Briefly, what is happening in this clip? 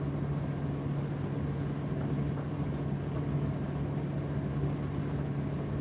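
Indesit IDC8T3 condenser tumble dryer running mid-cycle with a steady low hum.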